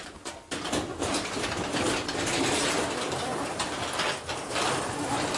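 Sectional garage door being pushed up by hand along its tracks: a continuous rolling, scraping noise with a short break about two-thirds of a second in. The door runs free because the opener's emergency release has disconnected it from the trolley.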